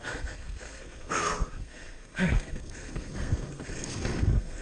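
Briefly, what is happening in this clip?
Mountain bike riding fast down a dirt trail: tyres rolling over dirt and rock, with the bike knocking and rattling sharply over bumps several times, and wind rushing over the microphone.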